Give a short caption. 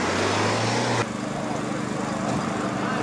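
A motor vehicle's engine running at a steady speed over outdoor background chatter.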